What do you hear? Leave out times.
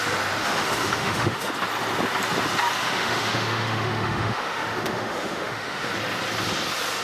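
Diesel engines of heavy earthmoving machinery, a bulldozer and dump trucks, running and working under changing load, the low engine hum growing and fading several times.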